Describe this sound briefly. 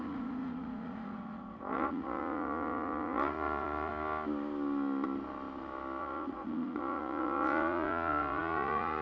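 Motorcycle engine heard from the riding bike, under way.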